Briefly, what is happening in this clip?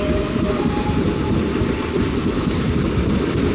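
PKP Intercity PESA Dart electric multiple unit passing close along the platform: a steady rumble of wheels on rails that grows louder as the cars go by.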